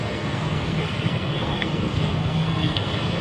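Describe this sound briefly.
Steady background noise of a town with a low hum of distant traffic.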